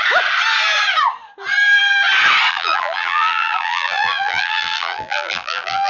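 Young people screaming and shrieking mixed with laughter, in disgust after biting into Bean Boozled jelly beans that may be the skunk flavour. The screams break off briefly about one and a half seconds in, then go on with bursts of laughter.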